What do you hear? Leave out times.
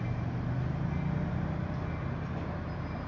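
Train horn.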